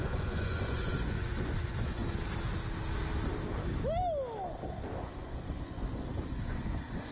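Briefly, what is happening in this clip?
KTM Freeride E-XC electric motor whining as the bike pulls away.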